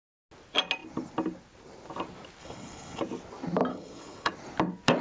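Scattered small metal clicks and light knocks of hand tools: a peg spanner being worked into the pin holes of an Autoprop H6 propeller's blade cap and tools picked up from a wooden bench. The sound starts about half a second in, after a stretch of silence.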